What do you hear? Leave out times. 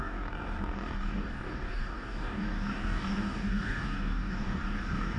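Honda ATV engine running at a fairly steady pace while riding over sand, with a low wind rumble on the microphone and a few short jolts from bumps.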